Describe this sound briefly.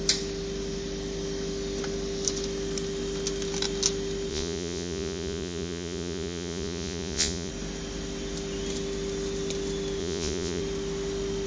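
Launch R1234yf A/C recovery and recharge machine running with a steady, even hum, with a few sharp clicks at separate moments.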